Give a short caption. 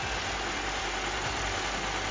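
2013 Chevrolet Tornado's 1.8-litre four-cylinder engine idling steadily.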